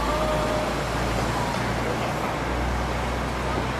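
City road traffic: a steady low rumble of passing cars and buses, with a single sharp click a little under two seconds in.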